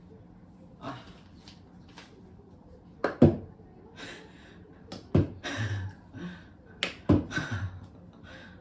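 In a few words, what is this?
ball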